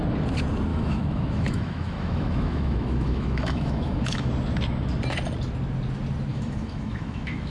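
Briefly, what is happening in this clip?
A motor hums steadily the whole time.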